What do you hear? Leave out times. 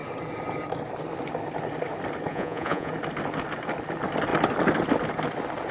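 Fat-tire e-bike rolling along a dirt trail: a steady crackling rattle from the tyres and bike over rough ground.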